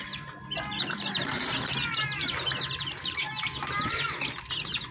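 Many small caged birds chirping constantly, a rapid stream of short downward chirps, with a brief burst of wing-flapping or rustling about one and a half seconds in.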